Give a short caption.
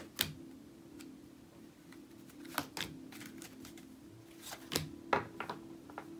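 Tarot cards being handled, drawn and laid down.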